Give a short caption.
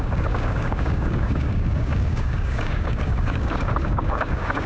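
Heavy wind rumble on the microphone with a vehicle engine running beneath it.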